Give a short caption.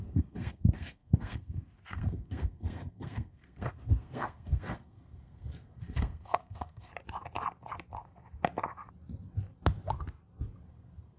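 Edge of a card holder rubbed with a small square of fine sandpaper, first in a fast, dense run of back-and-forth strokes.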